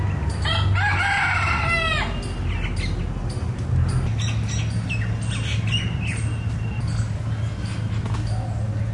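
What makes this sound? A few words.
rooster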